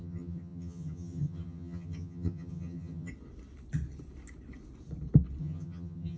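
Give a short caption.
Close-up eating sounds: chewing, with a fork clicking and scraping now and then on a ceramic dinner plate.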